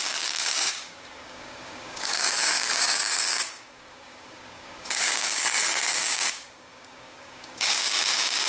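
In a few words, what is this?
welder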